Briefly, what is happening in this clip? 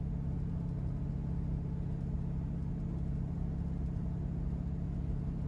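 Old pickup truck's engine droning steadily at highway cruising speed with road and wind noise, heard from inside the cab. The engine note jumps to a different pitch at three abrupt cuts, and after the last one the wind and road noise grow louder.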